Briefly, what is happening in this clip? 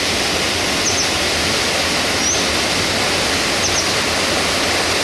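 River water rushing steadily.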